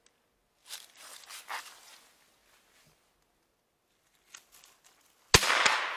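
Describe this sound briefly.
A 26.5 mm flare gun with a steel launch insert fires a crossbow bolt on a .22-calibre Ramset powder load.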